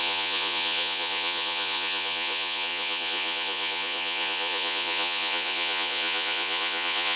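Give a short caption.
Metal-cutting bandsaw running steadily through a small 80 mm steel I-beam, the blade grinding through the steel with a continuous, mostly high-pitched sound.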